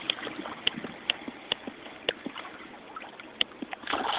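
Shallow water splashing lightly as a small dog wades at the shore, with a few sharp ticks scattered through it. The splashing grows louder and steadier about four seconds in.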